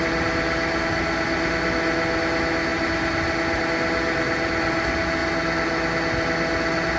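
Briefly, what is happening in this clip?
CNC lathe running steadily while turning a 12.7 mm BMG dummy round.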